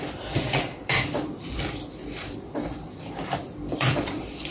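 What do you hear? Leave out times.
Metal spoon stirring a thick, chunky food mix in a glass bowl.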